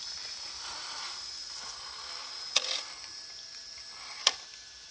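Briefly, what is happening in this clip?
Radio-controlled rock crawler (Axial SCX10 Jeep Wrangler G6) crawling slowly, its electric motor and gearbox giving a steady high whine.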